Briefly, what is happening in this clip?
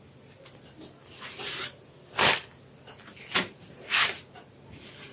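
Thin yufka pastry sheets and baking paper rustling and crinkling as they are unrolled and spread flat by hand.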